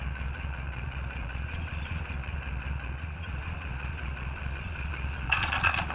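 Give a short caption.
An engine idling steadily throughout.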